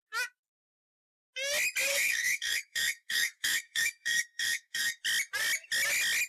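Recorded purple swamphen calls played as a hunting lure: a few loud calls near the start, a pause of about a second, then a long fast run of calls at about three a second.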